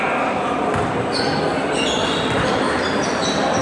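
Gym ambience during a basketball game: a steady hubbub of the hall, with several short, high squeaks of sneakers on the court from about one and a half seconds in, and a faint knock or two.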